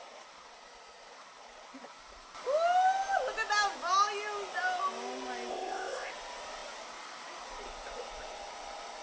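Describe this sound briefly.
A DevaDryer hair dryer with a diffuser attachment running steadily, blowing on curly hair.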